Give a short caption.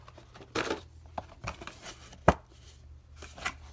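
Cardboard toy box and clear plastic blister tray being handled and opened. Scattered light taps and clicks come first.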